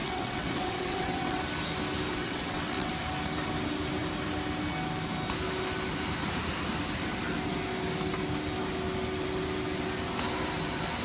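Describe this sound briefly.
Industrial panel edge sanding and milling machine running, with its dust extraction: a loud, steady machine drone with several held tones over a dense rushing noise.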